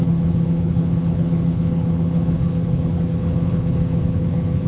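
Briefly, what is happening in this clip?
Combine running while its unloading auger empties shelled corn into a grain cart: a steady engine and auger drone.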